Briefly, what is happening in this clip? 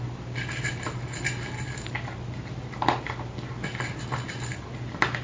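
Poodle eating from a plastic bowl: scattered sharp clicks of food and teeth against the bowl.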